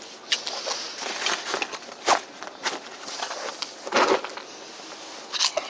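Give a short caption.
Plastic packaging crinkling and gear rustling as items, among them a plastic-wrapped survival blanket, are packed into a fabric backpack pocket. It comes in irregular bursts.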